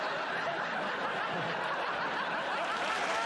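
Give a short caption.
Studio audience laughing. The laughter starts suddenly a moment in and holds steady.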